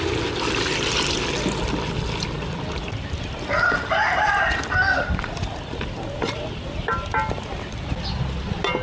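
A rooster crows once about four seconds in, and there are a few short clucks or clicks near the end. Under them runs the low sizzle of chicken curry in an aluminium pot being stirred with a wooden spoon.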